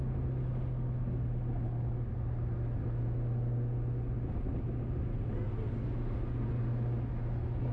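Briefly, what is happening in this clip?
Car engine heard from inside the cabin while driving on the highway.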